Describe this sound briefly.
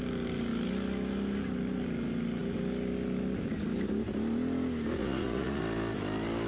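Can-Am Renegade 800 ATV's V-twin engine running under way, its pitch mostly steady with slow changes in throttle.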